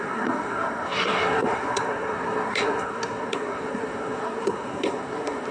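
Pileated woodpecker striking the bark of a dead tree with its bill: about seven sharp single knocks at an irregular pace, not a drumming roll.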